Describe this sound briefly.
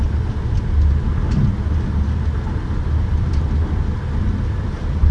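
Steady low rumble of road and engine noise inside a moving car's cabin, mostly tyres on the road surface.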